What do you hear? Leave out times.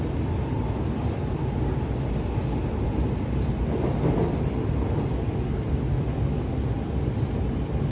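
Interior running noise of an Alstom Movia R151 metro train in motion: a steady low rumble of wheels on rail with a faint whine above it.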